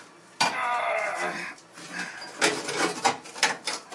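Old sheet metal on a 1974 Plymouth Duster's floor being worked loose from its spot welds by hand. About half a second in there is a sudden, drawn-out pitched sound lasting about a second. From about the middle onward comes a rapid string of metal clanks and knocks.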